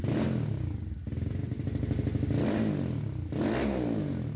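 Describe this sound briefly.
A Honda Titan 150's single-cylinder four-stroke engine, bored out to 190cc, starts up and idles with a fast, even beat.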